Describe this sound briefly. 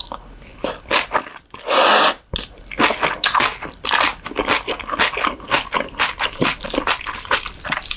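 Close-miked chewing of raw whitebait sashimi with a crunchy seasoned vegetable salad: continuous wet crunching and smacking.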